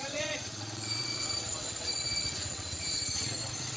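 Busy street noise: a vehicle engine running steadily close by, with a brief voice rising over it just after the start.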